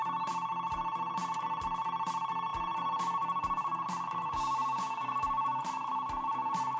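Railway platform departure bell ringing: a fast, steady electric ring on two close high tones. It is set off by the conductor pressing the departure button and signals that the train is about to leave. It cuts off near the end.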